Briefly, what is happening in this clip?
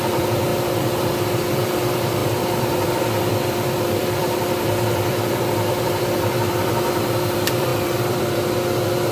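Lathe running steadily at constant speed, spinning a resin pen blank: an even motor hum with a steady whine.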